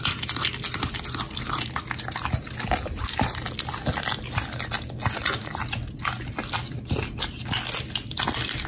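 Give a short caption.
American pit bull terrier chewing and crunching a hand-held chunk of raw meat, with irregular wet bites and crunches that go on without a break.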